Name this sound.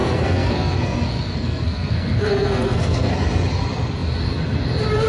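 freight train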